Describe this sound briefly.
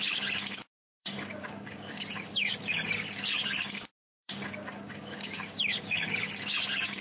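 A flock of budgerigars chattering and chirping, with quick falling chirps, over a steady low hum.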